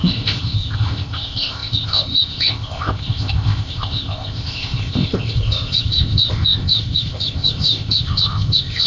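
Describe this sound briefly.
Backyard chickens clucking with chicks peeping, in quick runs of short high calls, while the flock feeds.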